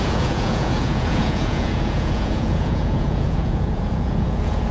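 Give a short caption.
Combine harvester running under load while harvesting barley: a steady, loud engine and threshing drone.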